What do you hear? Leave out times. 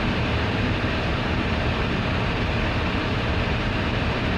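Steady, even background hiss of room tone with a faint constant hum, with no other sounds.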